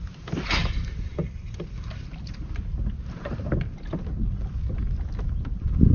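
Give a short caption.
Small-boat sounds on the water: low lapping against a plastic kayak hull, with scattered small clicks and knocks.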